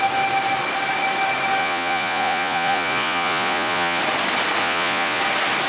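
Sydney Trains C-set double-deck electric train (sets C3 and C12) departing the platform and running past, a steady rumble with a high whine that fades out about halfway through.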